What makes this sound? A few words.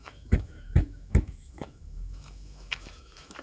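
kick starter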